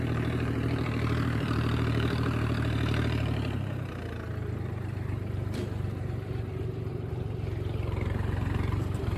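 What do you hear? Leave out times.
John Deere 5039 tractor's three-cylinder diesel engine running as the tractor drives over soft field soil.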